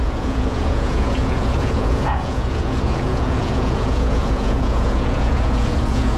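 High-velocity pet dryer blowing steadily, a loud even rush of air over a low motor hum. A dog gives a short cry about two seconds in.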